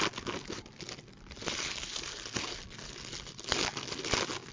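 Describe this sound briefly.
Foil trading-card pack wrappers crinkling and tearing as packs are ripped open by hand, in irregular bursts with a couple of brief lulls.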